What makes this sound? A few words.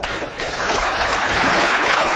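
applause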